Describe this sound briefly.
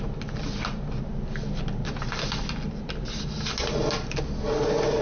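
A sheet of origami paper being folded and creased by hand: irregular crinkles, small taps and brief rubs as fingers press and slide along the fold to flatten it.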